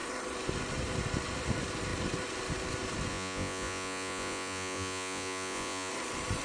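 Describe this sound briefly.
Steady machine hum with several held tones over a wash of water noise, from the pond's fountain aerators churning the water.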